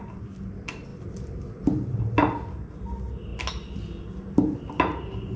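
Wooden rolling pin on a round wooden rolling board as dough is rolled out: a series of sharp wooden knocks and clacks at irregular intervals, about one every half second to a second. A steady low hum runs underneath.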